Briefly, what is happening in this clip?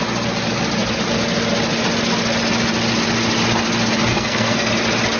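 Massey Ferguson 15 feed grinder-mixer running off a tractor's 540 rpm PTO, with the tractor engine and the turning grinder making a loud, steady hum at a constant pitch.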